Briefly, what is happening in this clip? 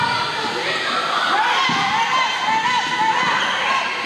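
Basketball dribbling on a hardwood gym floor, with voices shouting and calling out throughout.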